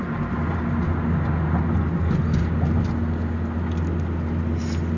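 Car engine and tyre noise heard from inside the cabin while driving, a steady low hum.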